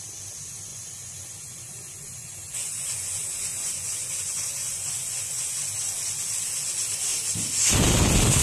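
Prestige aluminium pressure cooker hissing steam at its weight valve, the hiss getting louder about two and a half seconds in. Near the end it lets out a loud blast of steam, the whistle that signals the cooker is up to pressure.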